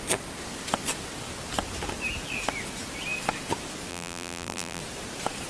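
A large kitchen knife cuts raw potatoes into wedges on a wooden cutting board. The blade gives about a dozen irregular quiet taps and chops as it goes through the potato onto the wood. Faint bird chirps sound in the background.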